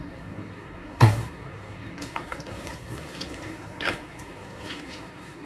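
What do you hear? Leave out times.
Chopped, peeled tomatoes squelching and dripping as they are squeezed by hand in a plastic bowl, their juice running out.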